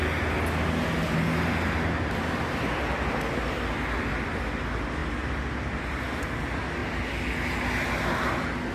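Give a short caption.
Steady street traffic.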